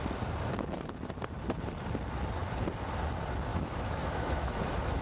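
Steady low rumble of road and wind noise inside a car driving on a highway, mixed with the hiss of the defroster and inverter cooling fans. A few light clicks come about a second in.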